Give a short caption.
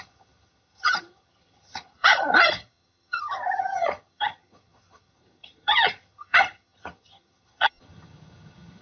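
Two small dogs yipping and growling as they play-fight.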